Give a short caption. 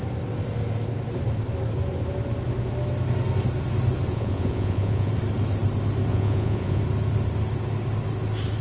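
2009 NABI 40-SFW transit bus with a Cummins ISL9 straight-six diesel engine and ZF Ecomat transmission, running under way with a steady low drone.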